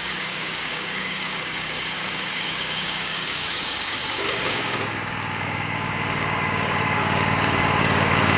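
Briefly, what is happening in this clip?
Wood-Mizer LT40 bandsaw mill's band blade sawing through a maple log, with the mill's engine running steadily under load.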